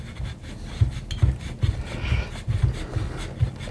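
Handling sounds of an Aero Precision Lahar suppressor being fitted onto the rifle's muzzle by hand: faint rubbing with scattered light metallic clicks and soft knocks.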